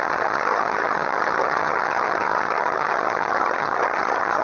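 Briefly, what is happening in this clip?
Sustained applause from a large indoor audience, a dense, steady clapping.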